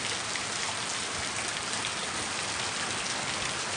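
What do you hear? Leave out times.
Heavy rain pouring steadily, a dense, even hiss full of sharp ticks from individual drops.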